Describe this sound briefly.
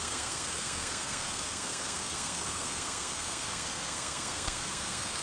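Water spilling steadily over a small weir, a continuous rushing noise, with a few brief knocks of handling.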